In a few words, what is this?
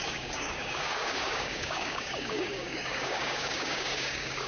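waves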